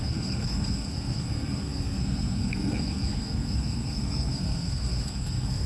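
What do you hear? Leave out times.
Crickets chirping in a steady, fast pulsing trill.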